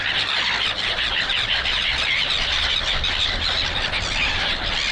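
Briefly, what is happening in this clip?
A large feeding flock of gulls calling all at once: a dense, continuous mass of overlapping squealing calls.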